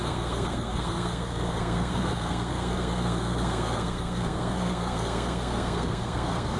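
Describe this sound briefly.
Motorboat engine running steadily with water rushing along the hull.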